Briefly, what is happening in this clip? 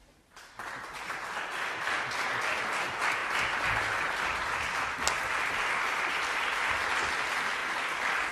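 Audience applause.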